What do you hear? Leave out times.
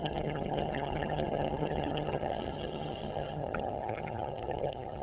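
Underwater, through a camera housing.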